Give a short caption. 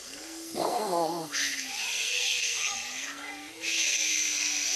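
People making storm sounds with their voices: long whooshing hisses and wavering 'wooo' wind cries, coming in stretches with short breaks. Under them, water is poured from a jug into a plastic tub and splashes.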